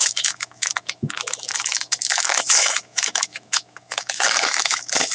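Plastic foil wrapper of a baseball card pack being torn open and crinkled, a run of quick, irregular crackles and rustles.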